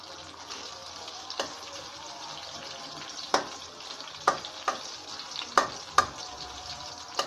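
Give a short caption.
Sliced onions sizzling steadily in hot oil in a metal karahi, with a metal spatula scraping and clicking against the pan as they are stirred.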